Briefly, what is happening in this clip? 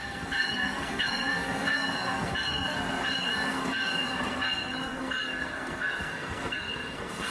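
Amtrak passenger train rolling through the station, its steel wheels squealing on the rails in several high, steady tones over the continuous rumble of the cars.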